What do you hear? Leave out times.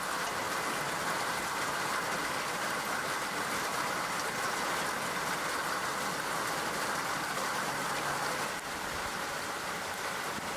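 Heavy rain pouring onto a swimming pond, mixed with the steady running of a pond vacuum's suction pump.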